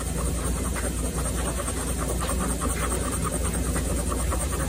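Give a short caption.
Fine-tip ink pen scratching on sketchbook paper in many short, faint strokes as small details of a drawing are inked, over a steady low hum.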